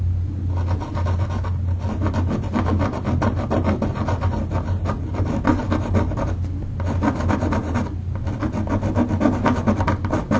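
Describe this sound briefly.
Graphite pencil sketching on a canvas board.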